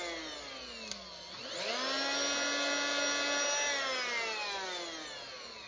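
Oscillating multi-tool with a sanding pad: its motor winds down, is switched back on about a second in and runs briefly at full speed, then is switched off and winds down again through the rest.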